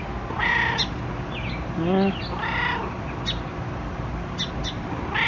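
A domestic cat meowing: three short calls about two seconds apart, with a lower, shorter call between the first two.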